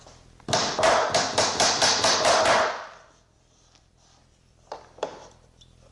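Magnetic tack hammer driving a half-inch brad into a quarter-inch sheet: a quick run of about a dozen light taps, around five a second, each with a slight ring, starting about half a second in. Two more single taps follow near the end.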